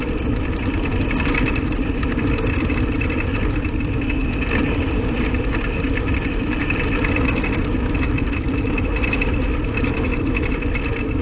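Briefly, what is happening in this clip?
Soapbox cart coasting downhill at speed: a loud, steady rumble of its wheels rolling on asphalt, with the vibration of the cart picked up by a camera mounted on it.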